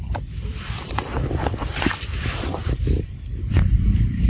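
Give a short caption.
Macaque calls.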